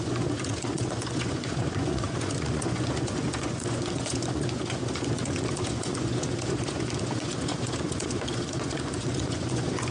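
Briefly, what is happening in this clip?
Typing on a laptop keyboard: irregular soft key clicks, over a steady low background hum.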